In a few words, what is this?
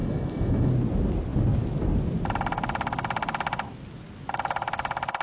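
rain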